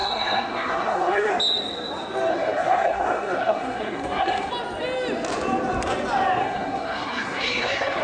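Wrestling-hall ambience: a constant murmur of voices, with two short high whistle blasts in the first two seconds. As two wrestlers grapple on the mat, a few dull thuds and high squeaks of shoes follow.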